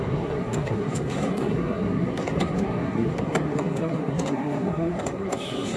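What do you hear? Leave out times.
Irregular metallic clicks and taps of a spanner working the nut on a motorcycle's rear drum brake lever.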